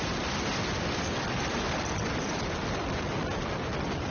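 Wind rushing over the microphone of a moving motorcycle: a loud, steady noise with the bike's engine running faintly underneath.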